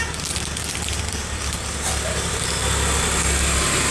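Crisp plastic packaging crinkling as it is handled, over a steady low engine rumble that grows louder toward the end, like a motor vehicle drawing near.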